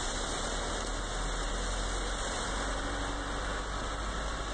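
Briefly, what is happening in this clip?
Heavy vehicle's engine running steadily, heard from inside the cab, with a continuous hiss of water and rain as it drives along a flooded street.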